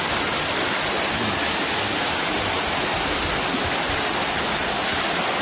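Mountain stream water rushing down a small cascade between boulders, a steady rush.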